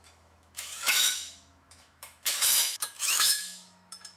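Cordless impact driver hammering in short bursts as it runs down the flexplate-to-crankshaft bolts: three bursts, and a fourth starting right at the end.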